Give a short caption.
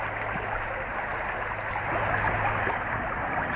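Shallow creek running over a gravel bed: a faint, steady rushing of water, with a few light clicks.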